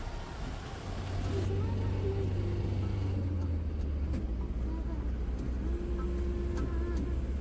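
Engine and road noise heard from inside a moving SUV's cabin: a steady low rumble that grows louder about a second in.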